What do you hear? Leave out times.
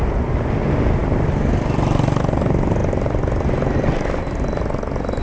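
Heavy wind buffeting on the microphone mixed with road rush from a vehicle travelling fast along a highway: a loud, steady, low rumble that starts abruptly.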